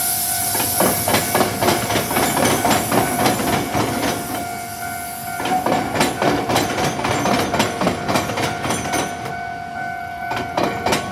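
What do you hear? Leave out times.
Iyotetsu suburban train's wheels clattering over the joints of a diamond crossing with the tram tracks, in loud clusters as each bogie passes, with short lulls between cars.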